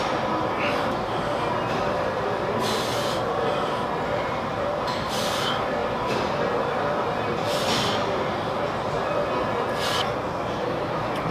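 Steady background din of a busy gym, with four short breathy hisses a couple of seconds apart, in time with a lifter's dumbbell press reps.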